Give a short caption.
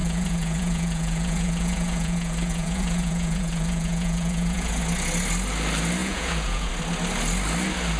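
Volkswagen Beetle's air-cooled flat-four running through a custom exhaust with a Flowmaster 40 Series muffler, idling steadily.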